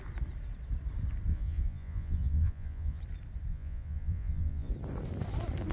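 Wind buffeting the microphone: an uneven low rumble throughout, with a few faint high chirps in the middle.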